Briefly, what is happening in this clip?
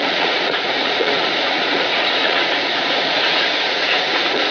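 Passenger carriage running along the line, heard from an open window.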